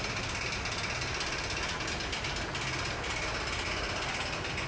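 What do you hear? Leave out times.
Fast, continuous mechanical ratcheting clatter from an amusement ride's machinery.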